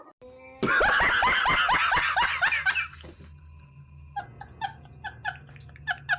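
A man laughing hard: a loud run of ha-ha-ha for about two seconds starting half a second in, then after a short pause a quicker, lighter run of laughs, about four a second.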